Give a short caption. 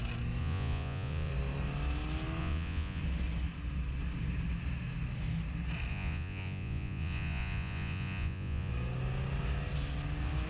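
Suzuki GSX-R 1000's inline-four engine heard from the rider's seat while riding, its revs climbing and falling back several times through the bends, over a steady rush of wind.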